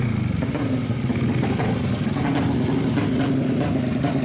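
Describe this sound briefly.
Modified 200cc single-cylinder 'sleep engine' (horizontal-cylinder) drag bike engine running loud through an open exhaust.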